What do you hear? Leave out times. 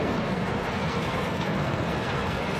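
Barge-load of river cobblestones flowing out of the hold, stones sliding and tumbling down the sloped deck into the unloading opening: a continuous, dense clattering rumble of rock on rock and steel, steady throughout.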